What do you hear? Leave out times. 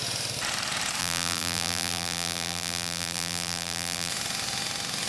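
Road-work machinery.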